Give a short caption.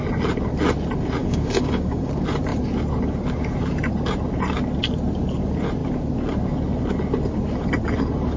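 Eating salad with a plastic fork from a plastic bowl: scattered small clicks and scrapes of the fork against the bowl, with chewing, over a steady low hum.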